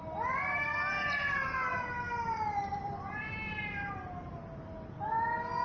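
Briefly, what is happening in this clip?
Domestic cats yowling at each other in a standoff: about five long, drawn-out threat yowls that waver up and down in pitch, with short pauses between them, the kind of caterwauling that comes before a fight.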